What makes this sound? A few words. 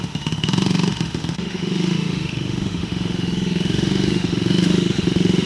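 dirt bike engine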